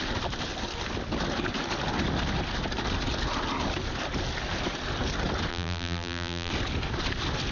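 Electric mountain bike ridden down a wet trail: a steady rush of wind on the microphone, with tyre noise on wet dirt and a constant run of clicks and rattles from the bike over the bumps.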